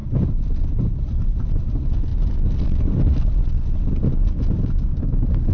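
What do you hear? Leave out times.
Car driving slowly on a rough country lane, heard from inside the cabin: a steady low rumble of engine and tyres.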